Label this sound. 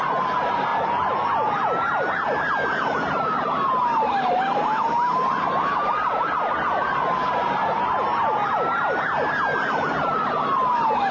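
siren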